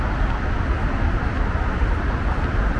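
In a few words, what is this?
traffic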